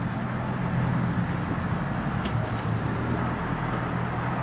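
Sport-fishing boat's engine running with a steady low drone, under the rush of water and wind.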